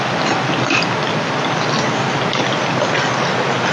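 Sparse big raindrops landing as faint, scattered ticks over a quiet, even hiss, the sharpest two near the start and about a second in.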